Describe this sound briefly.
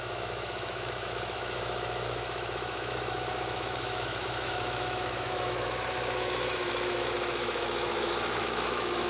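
Belarus 511.1 tractor's diesel engine running steadily while pulling a disc harrow through the field.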